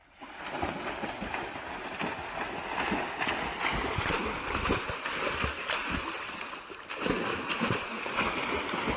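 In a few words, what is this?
splashing water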